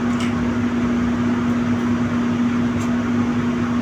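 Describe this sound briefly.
Steady mechanical hum with one constant low tone under a hiss. Over it come a few light clicks of chopsticks against a plastic food tray.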